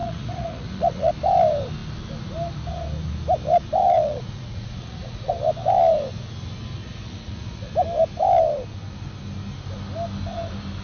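Spotted dove cooing, its phrase repeated about every two seconds: two or three short notes and then a longer, louder falling coo. A low steady rumble runs underneath.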